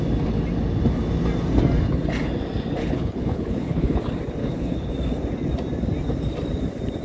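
An exo commuter train's Bombardier bilevel coaches roll past close by with a steady low rumble of wheels on rail, easing off gradually as the last car goes by.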